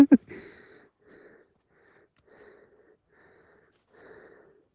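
Footsteps crunching on packed snow, an even walking rhythm of about one step every 0.7 seconds. A short shout of a man's voice comes at the very start.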